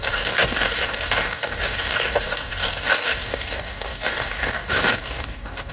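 A plastic packaging bag being torn open and crinkled by hand, with sharp rips at the start and just under half a second in, then softer crackling and a few more crinkles near the end.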